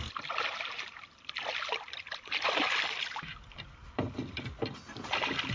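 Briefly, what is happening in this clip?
Water splashing in short, irregular bursts.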